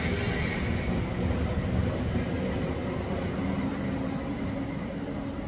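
Deutsche Bahn ICE train pulling out of the platform: a steady running rumble with a faint hum, and a high hiss that fades after about a second and a half.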